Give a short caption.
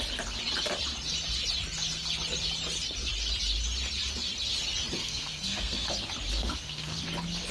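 Many small birds chirping continuously, with irregular clicks and taps from dogs eating out of a metal bowl.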